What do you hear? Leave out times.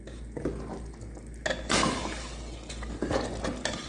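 Metal utensils knocking and scraping in a pressure cooker pot as cooked mutton is stirred with a spatula and the lid is handled.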